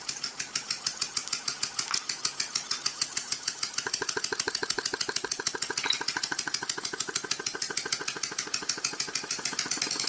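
Copeland Compliant scroll compressor running with its housing opened up and the fixed scroll loosely bolted on, giving a rapid, even clicking once per turn. The clicking quickens about three and a half seconds in and grows louder near the end.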